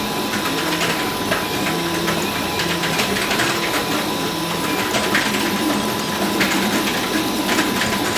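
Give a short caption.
RepRap Huxley 3D printer's stepper motors whirring as the print head moves back and forth laying down layers, in short tones that keep jumping between a few pitches with each change of move. A steady thin whine sits underneath.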